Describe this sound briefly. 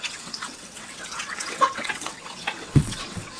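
People eating with their hands from a shared spread on the floor: quiet chewing and scattered small clicks and taps of a spoon and dishes, with a couple of dull thumps.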